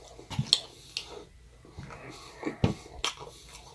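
Close-up mouth sounds of someone chewing a bite of pizza: irregular wet smacks and clicks, the sharpest about a second in and near three seconds in.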